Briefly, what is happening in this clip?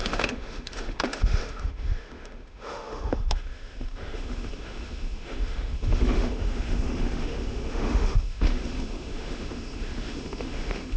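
Niner Jet 9 RDO mountain bike ridden along a dirt singletrack: tyre noise over the dirt with frequent rattles, clicks and knocks from the bike as it goes over bumps, under a low rumble of wind on the microphone.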